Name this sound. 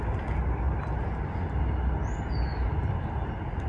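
songbird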